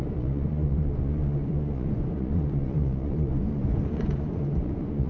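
Cabin noise inside an Airbus A320 rolling on the ground after landing: a steady low rumble of the jet engines and the wheels on the pavement.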